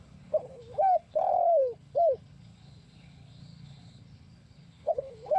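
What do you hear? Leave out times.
Spotted dove (tekukur) cooing in the 'kuk 1' style.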